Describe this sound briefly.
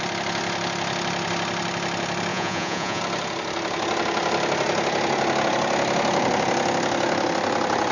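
A ŻEFAM DDRBA 44 electric drum wood chipper-shredder running with no wood being fed, together with the diesel generator set that powers it.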